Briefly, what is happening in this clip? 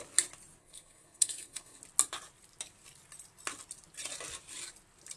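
A spoon stirring a wet chicken curry in a metal pressure cooker: a squelchy stirring sound with several sharp clinks and scrapes of the spoon against the pot.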